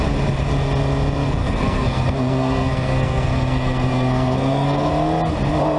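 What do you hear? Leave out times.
Formula Renault 2000 single-seater's two-litre four-cylinder engine from the cockpit, over a steady rush of wind.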